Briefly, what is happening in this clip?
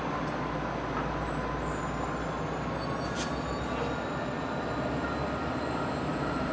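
BNSF diesel-electric locomotive running past at low speed, pulling a train of passenger cars, its engine drone growing louder as it comes close.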